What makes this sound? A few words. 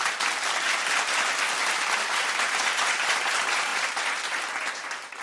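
applause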